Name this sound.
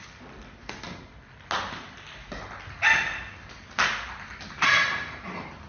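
puppy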